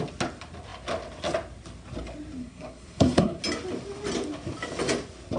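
Black plastic trash bag rustling and crinkling in short bursts as clown shoes are pulled out of it, with a heavier thump about three seconds in.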